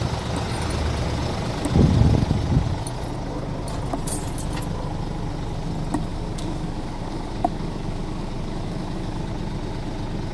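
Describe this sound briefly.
Scania R410 truck's 13-litre six-cylinder diesel idling steadily.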